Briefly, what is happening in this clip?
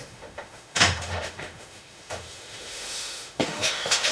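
Barbell and iron weight plates clanking on a bench-press rack as they are handled.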